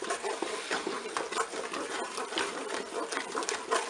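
A spatula stirring peach chunks and sugar in a Cookeo multicooker bowl: a steady run of small scrapes, clicks and wet squelches.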